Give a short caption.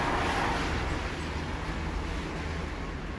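A car passing on a rain-soaked road.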